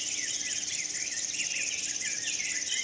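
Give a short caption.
A dense, steady high-pitched chirring of meadow insects such as crickets.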